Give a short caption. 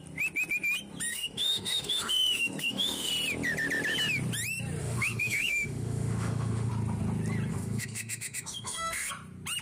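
Javan myna (jalak kebo) singing a varied run of clear whistled notes, rising and falling slurs and bursts of fast chattering.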